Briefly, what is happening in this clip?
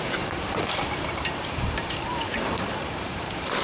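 Light clicks and ticks of thin steel lockwire being handled and twisted through the drilled heads of a two-stroke engine's silencer bolts.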